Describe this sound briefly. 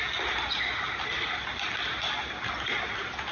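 Table tennis rally: the ball clicking off the bats and the table in a quick, uneven series of sharp ticks.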